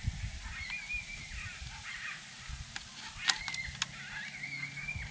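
Repeated high-pitched, wavering animal-like cries that warble up and down, over a low wind rumble on the microphone. A few sharp clicks come near the middle.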